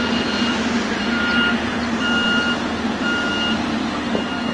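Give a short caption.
A vehicle's reversing alarm beeping at an even pace over a steady low hum.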